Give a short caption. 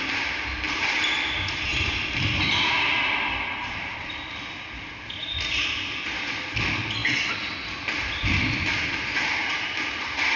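Squash rally: the ball smacks off rackets, walls and the wooden floor in a run of sharp knocks, mixed with short squeaks of court shoes on the floor.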